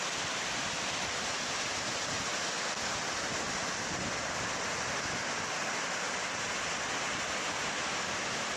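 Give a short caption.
Ocean surf breaking and washing up the beach, a steady, even rush of water.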